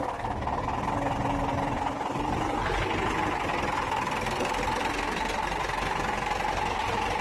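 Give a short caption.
David Brown 1490 tractor's four-cylinder diesel engine running steadily, heard close by with a fast knocking diesel beat.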